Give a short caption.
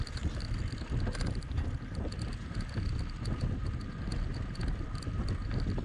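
Wind rushing over the microphone while a mountain bike is ridden at speed on a race trail, the bike's tyres rolling and its frame and parts rattling with small knocks over the ground.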